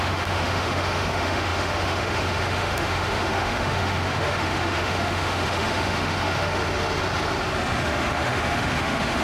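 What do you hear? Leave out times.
Heavy diesel engine of the construction machinery running steadily with a low drone.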